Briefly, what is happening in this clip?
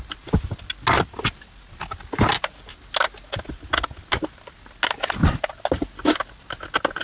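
Irregular clicks, taps and knocks as plastic electric-kettle parts and a screwdriver are handled, set down and fitted together on a tabletop.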